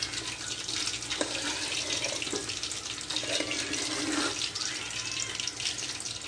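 A serving spoon stirring and scraping cooked biriyani rice in an aluminium pressure cooker: soft rustling with many small scrapes, over a steady hiss.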